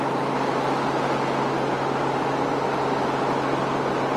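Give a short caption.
Robinson R44 Raven helicopter in flight, heard from inside the cabin: the engine and rotors make a constant drone with a steady low hum underneath.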